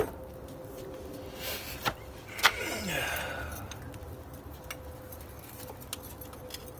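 Metal knocks and clinks as a rear hub and brake bracket are handled and seated against a car's rear trailing arm: three sharp knocks, the last the loudest, followed by a brief falling tone. A low rumble and a faint steady hum run underneath.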